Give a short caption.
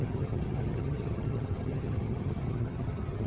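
Interior of a city bus on the move.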